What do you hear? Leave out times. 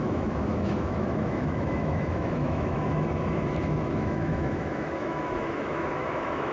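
Aircraft on approach to land, its engine noise a steady rumble that grows louder.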